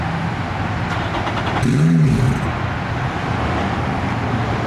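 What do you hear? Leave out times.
Steady road-traffic noise with a low engine hum underneath.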